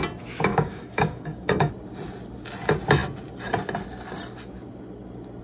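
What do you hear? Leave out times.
Plastic slotted spatula scraping and knocking against a nonstick frying pan in a quick irregular run of strokes as it works under a pancake to flip it.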